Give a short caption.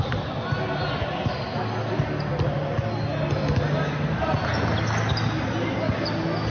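Indoor basketball game: a ball bouncing on a hard court in irregular knocks, with indistinct voices of players and spectators, a few brief high squeals, and a steady low hum.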